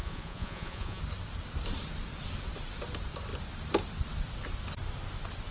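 Scattered faint clicks and ticks of metal mounting hardware being handled and squeezed on a motorcycle pannier rack, at irregular moments over a steady low rumble.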